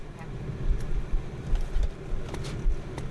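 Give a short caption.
Cabin noise of a Chevrolet TrailBlazer SS being driven: a steady low engine and road rumble, with wind coming in through the open driver's window.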